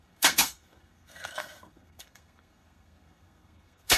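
Two sharp knocks about half a second in, a short scrape about a second later, and two more sharp knocks near the end: wooden hive frame parts and tools being knocked and handled on a workbench.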